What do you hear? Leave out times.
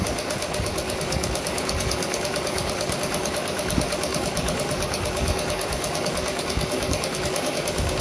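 Usha sewing machine stitching fabric.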